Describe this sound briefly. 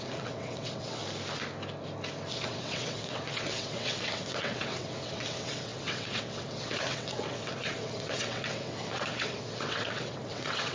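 Fingers squishing and kneading raw burger mince mixed with stuffing mix and hamburger helper in a plastic bowl, giving irregular small wet crackles and clicks, with a few sharper knocks against the bowl. A steady low hum runs underneath.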